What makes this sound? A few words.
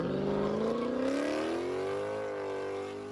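car engine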